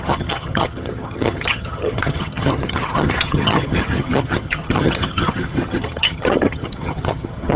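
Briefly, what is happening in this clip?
Fried papad (papadum) being bitten and chewed close to the microphone: a run of sharp, crisp crunches.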